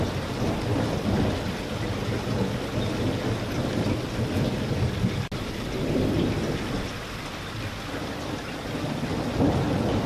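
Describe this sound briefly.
Steady rain with low rumbles of thunder swelling up several times.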